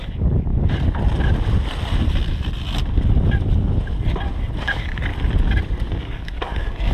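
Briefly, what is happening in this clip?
Mountain bike descending fast over a rough, leaf-covered dirt trail: wind buffeting the camera microphone over a heavy low rumble, with constant rattling and knocking from the tyres and frame over roots and rocks.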